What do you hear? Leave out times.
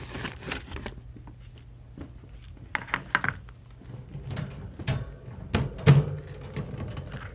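Plastic bag of rabbit food crinkling and rustling in irregular bursts as it is handled and food is taken out, with scattered clicks and knocks.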